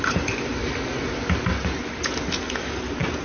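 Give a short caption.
Steady low hiss of a pot of water with cloves boiling on a gas stove.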